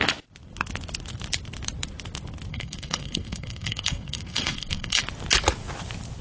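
Wood fire crackling: a dense run of small snapping ticks over a faint low rumble, with three loud sharp pops close together about four and a half seconds in.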